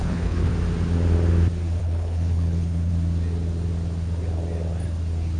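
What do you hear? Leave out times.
Steady low droning hum of a running motor.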